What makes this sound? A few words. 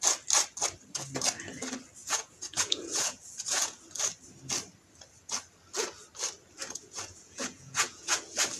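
sieve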